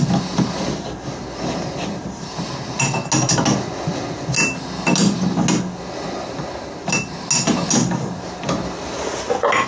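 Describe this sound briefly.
Lathe four-jaw chuck being adjusted by hand: a steel chuck key fitting into and turning the jaw screws, with irregular metal clinks and clanks as key and jaws knock against the chuck.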